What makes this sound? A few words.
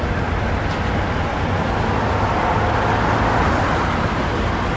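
traffic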